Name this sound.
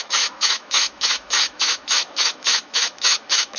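spray can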